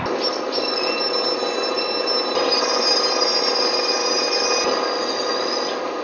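Steady background hum and hiss with a few high, steady whines. The noise shifts slightly a few times, about two and a half and five seconds in.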